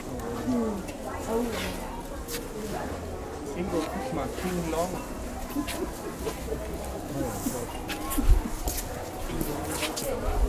berlin, herzbergstraße: dong xuan center, halle - the city, the country & me: dong xuan center, hall 1
soundwalk through hall 1 of the dong xuan center, a vietnamese indoor market with hundreds of shops where you will find everything and anything (food, clothes, shoes, electrical appliance, toys, videos, hairdressers, betting offices, nail and beauty studios, restaurants etc.)
the city, the country & me: march 6, 2011
Berlin, Deutschland, 6 March 2011, 15:47